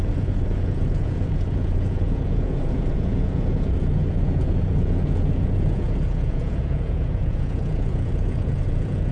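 Semi-truck diesel engine running with a steady low drone, heard from inside the cab, with an even hiss of road noise over it.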